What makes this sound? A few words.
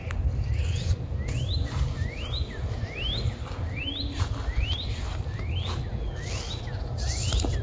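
bird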